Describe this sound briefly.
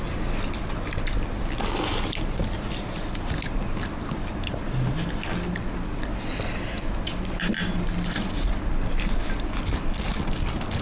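Several people eating by hand, chewing and crunching puffed rice (murmura) mixed with crisp fried namkeen. Scattered sharp crunches stand out.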